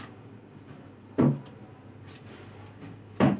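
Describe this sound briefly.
Four sharp knocks on something hard, heard against quiet room tone.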